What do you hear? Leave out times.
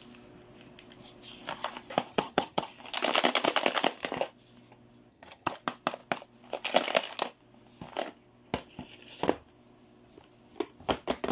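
Hands handling hard plastic toy cases and doll accessories: scattered clicks and taps and short runs of rattling.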